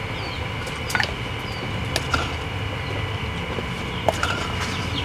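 A wooden ladle scooping liquid chili sauce from a wooden mortar and pouring it into a ceramic bowl, giving scattered light clicks and taps. Behind it is a steady background hum with a few faint bird chirps.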